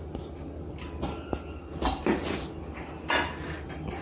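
A wooden spoon stirring dry oatmeal mix in a stainless steel bowl: quiet scraping with a few light knocks against the metal, the sharpest a little after two seconds in and again a little after three seconds in.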